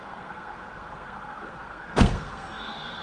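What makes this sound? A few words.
car door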